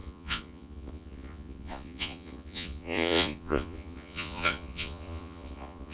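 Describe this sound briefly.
A person chewing and eating rice and kimchi stew close to the microphone.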